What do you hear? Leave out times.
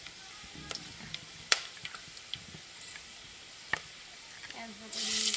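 Metal spatula scraping and clicking against a metal pot while sliced onions fry in oil.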